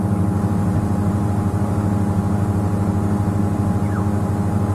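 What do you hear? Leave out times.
Steady low mechanical hum at a constant pitch, with a few faint, scattered short chirps or ticks.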